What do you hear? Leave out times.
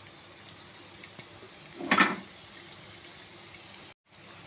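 Vegetable manchurian balls deep-frying in hot oil in a metal kadai: a steady sizzle with scattered crackles, and a ladle stirring and clinking against the pan.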